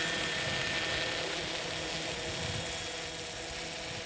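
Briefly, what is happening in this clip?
Electric scale RC model MD500 helicopter's motor and rotors running as it touches down.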